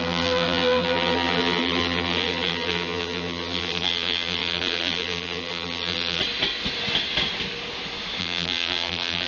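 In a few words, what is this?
passenger train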